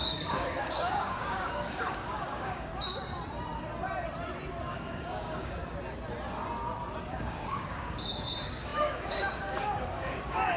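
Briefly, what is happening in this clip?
Hubbub of many voices in a large gym hall.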